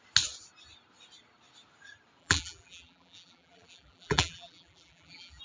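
Luban buckle latch on a metal-frame phone case clicking sharply three times, about two seconds apart, as it is worked open and shut by hand.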